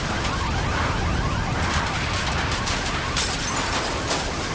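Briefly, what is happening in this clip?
Hurricane-force wind and driving rain: a loud, steady rush of noise with a heavy low rumble, and brief surges of hiss from gusts.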